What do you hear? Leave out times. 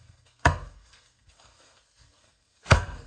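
A knife chopping boiled hen on a chopping board.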